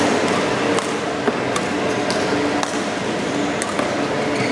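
Badminton rackets striking shuttlecocks in a training drill: a series of sharp, light hits, about seven, at irregular half-second to one-second gaps, over the steady background noise of the hall.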